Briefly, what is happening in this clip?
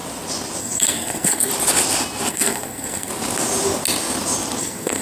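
Scattered sharp clicks and taps of things being handled on the table beside the phone, about eight of them spread irregularly.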